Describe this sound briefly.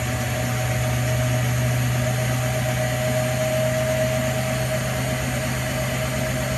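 Primus P6 commercial washing machine in a 95 °C boil wash.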